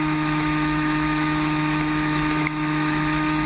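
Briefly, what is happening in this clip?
Multiplex Cularis electric glider's motor and propeller running at steady throttle, heard from a camera on board: a steady whine of several held tones that does not change pitch, over the rush of air past the plane.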